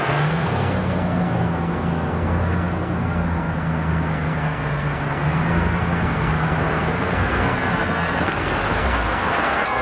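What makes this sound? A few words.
crossing bell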